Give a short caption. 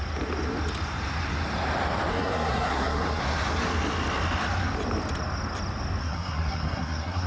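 Outdoor ambience: insects trilling steadily over a low rumble, with a few soft bird-like sounds now and then.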